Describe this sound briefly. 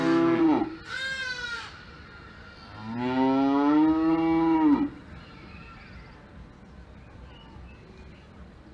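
Cows mooing: a long moo, a shorter one.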